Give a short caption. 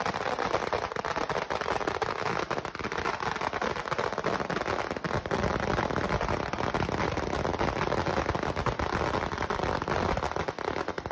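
A Zena 3000-shot 0.5-inch XL celebration cracker roll going off: a continuous, rapid rattle of firecracker bangs at a steady, loud level.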